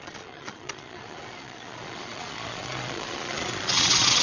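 A few light clicks of handling, then near the end the battery-powered toy rifle's small electric motor switches on suddenly and runs loudly as its safety switch is pressed, showing the repaired wiring works.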